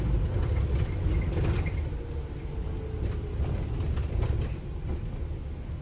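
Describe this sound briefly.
Running noise inside an Alexander Dennis Enviro400H MMC hybrid double-decker bus.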